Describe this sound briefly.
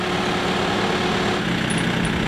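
Crane truck's engine running steadily while it hoists concrete mooring blocks on a chain.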